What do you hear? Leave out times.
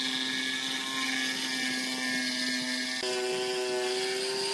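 Corded electric jigsaw cutting a curve through a pine board: a steady motor whine with the blade's rasp, its pitch shifting several times as the load changes.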